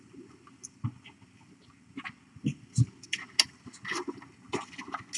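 Kittens romping and wrestling on fleece bedding: scattered soft thumps of small bodies landing, the loudest about two and a half seconds in, then a busy flurry of scratchy clicks and rustles from paws and claws in the second half.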